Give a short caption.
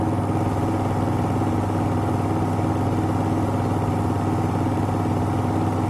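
Steady mechanical hum of a running film projector.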